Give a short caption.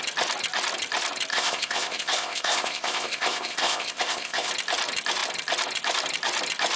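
Automatic PCB component insertion machine running: a fast, steady, even clatter of mechanical clicks as its head inserts through-hole parts.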